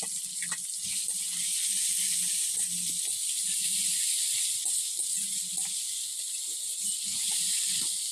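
Chopped onion, tomato and garlic paste sizzling steadily in hot oil in a kadai, with scattered light clicks and scrapes of a metal spatula stirring the pan.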